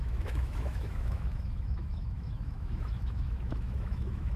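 Wind buffeting the camera microphone: a steady loud rumble, with a few faint clicks over it.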